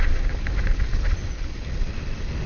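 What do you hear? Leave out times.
Mountain bike riding fast down a loose gravel singletrack: tyres crunching over stones and the bike rattling on the rough ground, under a continuous low rumble.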